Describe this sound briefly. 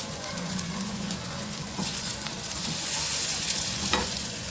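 Dosa batter sizzling on a hot griddle as a ladle spreads it round in circles.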